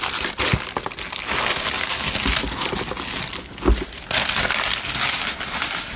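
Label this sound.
plastic wrapping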